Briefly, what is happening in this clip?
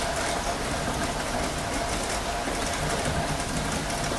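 Steady rain on windows over the constant rumble of a moving rail carriage, heard from inside, with a faint steady hum.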